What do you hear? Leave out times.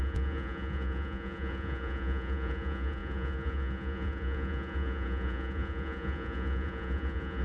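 Outboard motor of a small aluminium boat running at steady cruising speed, one even engine note that holds constant throughout.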